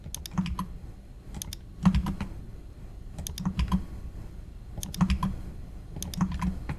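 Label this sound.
computer keyboard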